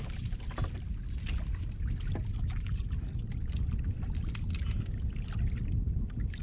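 Wind rumbling steadily on the microphone over a small boat, with irregular water splashes and drips as a wet line is handled over the side.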